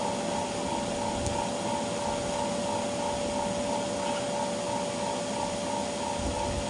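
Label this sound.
hum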